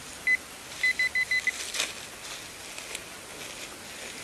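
Handheld metal-detecting pinpointer beeping as it is probed in the dug hole near a metal target: a single beep about half a second in, then a quick run of five beeps. A soil or leaf rustle follows at about two seconds.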